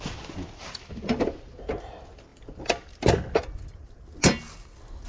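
Scattered sharp clicks and knocks of wires and hand tools being handled at a heat pump's electrical connections, the loudest about four seconds in.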